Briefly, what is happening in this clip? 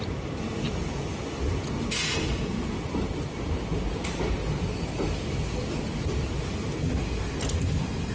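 Passenger train coaches rolling past along the platform, with a steady rumble and irregular knocks and clacks from the wheels and couplings.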